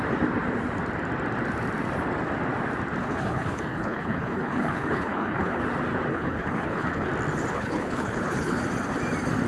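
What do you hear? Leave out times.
Steady wind and sea noise: an even low rumble with no distinct events.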